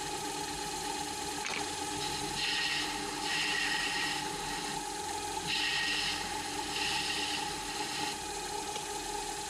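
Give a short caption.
Cue-repair lathe running steadily while a lathe cutting tool is fed into a jump tip to cut it down toward the ferrule.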